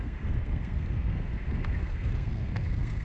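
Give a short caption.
Haibike XDURO ALLMTN 2.0 electric mountain bike being ridden over a dirt trail: heavy wind buffeting on a frame-mounted microphone and rolling tyre noise, with a faint steady high whine.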